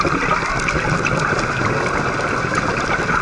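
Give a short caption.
Underwater sound heard through a GoPro's waterproof housing: a diver's scuba regulator breathing as a muffled water noise.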